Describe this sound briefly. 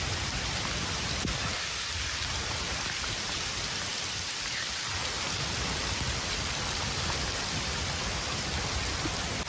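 Steady rain falling, an even hiss with a few scattered faint taps of drops.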